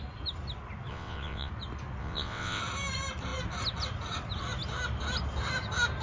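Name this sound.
chicken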